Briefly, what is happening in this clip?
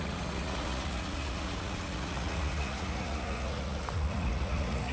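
Small boat's outboard motor running.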